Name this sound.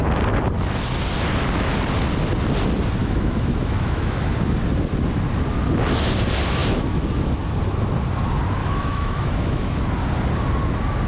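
wind noise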